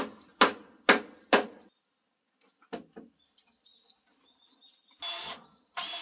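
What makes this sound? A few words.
hammer, drill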